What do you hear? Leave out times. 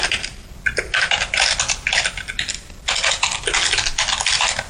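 Computer keyboard typing: faint, quick keystrokes in three runs with short pauses between them.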